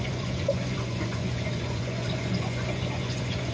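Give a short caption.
Steady low hum with a continuous watery rushing, typical of an aquarium system's water pumps and circulating water.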